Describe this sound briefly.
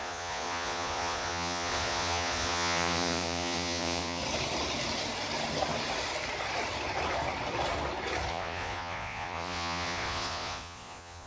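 Electric model trains running on the layout's track: a steady motor whirr with wheels rattling over the rails, swelling as a train passes close.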